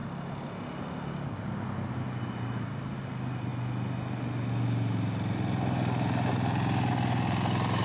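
Sport quad (ATV) engine running and approaching, holding a steady note and growing louder from about halfway through as it comes close.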